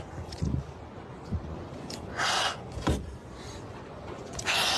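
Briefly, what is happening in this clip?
Frightened kittens hissing.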